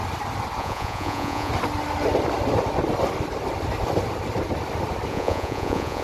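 Train running at speed, heard from inside the carriage: a steady low rumble with rushing air through the open window, and a short steady tone a little over a second in.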